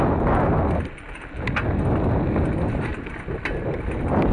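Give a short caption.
Loud rumble of a bicycle rolling over pavement as picked up by a camera riding on it.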